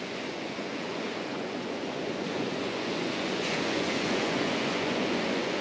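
Beach surf washing in over flat sand, a steady rush of broken waves and foam that swells slowly, with a brighter hiss from about three and a half seconds in as more wash arrives.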